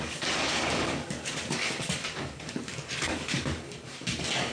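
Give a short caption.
Puppies scuffling and moving about.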